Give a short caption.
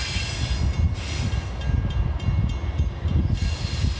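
Amtrak Downeaster passenger train rolling slowly by with a low rumble, as it slows to a stop.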